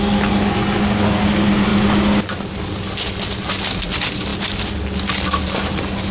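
A steady low electric hum from an electric commuter train standing close by cuts off abruptly about two and a half seconds in. After that come irregular crackling rustles and snapping twigs as people push on foot through tall bushes and undergrowth.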